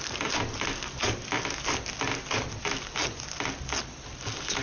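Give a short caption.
Hands kneading and squeezing slime packed with small foam beads.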